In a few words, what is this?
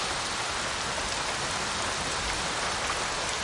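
rain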